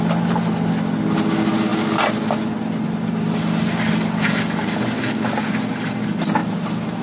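Paper towels rustling and crinkling as they are torn from a roll and wadded into the openings of an engine block, with two short sharp clicks, over a faint steady hum.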